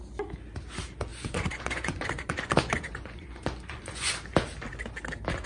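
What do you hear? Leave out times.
A cat's paws and claws scratching and catching on a coarse woven rug.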